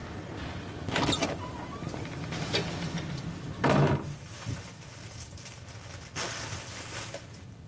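Keys jangling and clicking in a front-door lock, then a door bumping shut about halfway through, and a faint rustle of plastic shopping bags near the end.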